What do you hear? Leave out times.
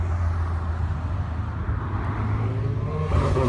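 Sports cars and supercars accelerating hard past, one after another. Each engine note climbs and drops back at the gear changes, in several separate runs.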